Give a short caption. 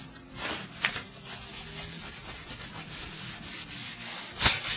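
A wad of crumpled paper rubbed and scraped back and forth across a painted paper sheet, smearing wet black acrylic ink, in repeated rasping strokes with short pauses.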